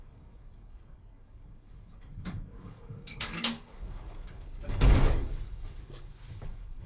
elevator Reina Victoria, Valparaíso, Chile - elevator ride, station ambience
Reina Victoria, one of the many elevator in Valparaiso, elevator ride downwards, station ambience
(Sony PCM D50, OKM2)
24 November 2015, 18:45